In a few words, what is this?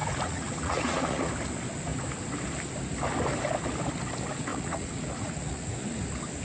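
water splashing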